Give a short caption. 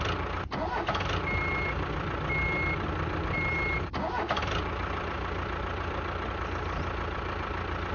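Tractor engine running steadily.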